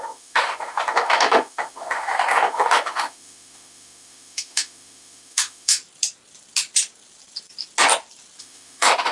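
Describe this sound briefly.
African grey parrot working its beak through toy coins in a plastic play-money tray.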